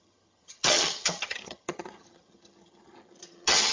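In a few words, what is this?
BB pistol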